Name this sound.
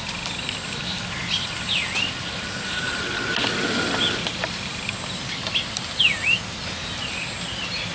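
birds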